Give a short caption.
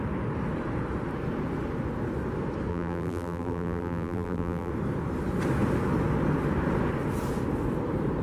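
Boeing 787-8 Dreamliner's GE jet engines running at taxi power as the airliner rolls after landing: a steady jet rumble and hiss mixed with general airport noise.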